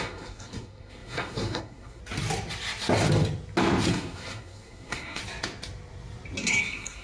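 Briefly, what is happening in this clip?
Handling noises as a new refrigerator compressor and its cardboard box are moved about: scattered knocks and rustles.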